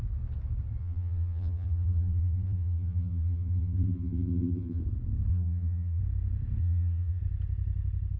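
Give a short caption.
Yamaha Ténéré 700's parallel-twin engine running under way, pulling hard.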